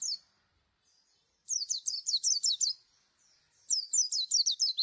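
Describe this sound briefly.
A caged white-eye singing.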